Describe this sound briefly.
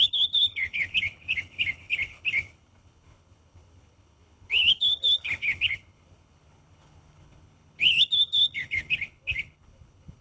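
Orange-headed thrush singing.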